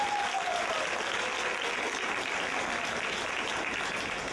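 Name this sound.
applause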